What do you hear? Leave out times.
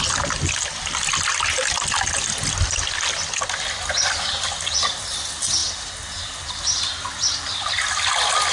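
Water trickling and splashing in uneven spurts, as when something is rinsed under a pouring stream, with scattered small knocks and clicks.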